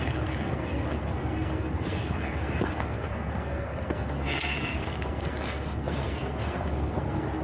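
Wind noise on the microphone and footsteps on a dirt path, with three brief faint clicks about two and a half, three and a half and four seconds in.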